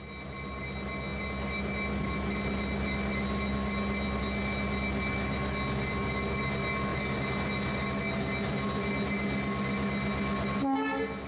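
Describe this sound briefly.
EMD GP38-2 diesel locomotive rolling slowly past, its 16-cylinder 645 engine running steadily.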